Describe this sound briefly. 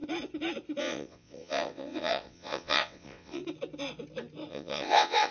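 A toddler laughing hard in rapid repeated bursts.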